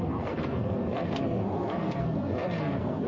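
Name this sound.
motorcycle engine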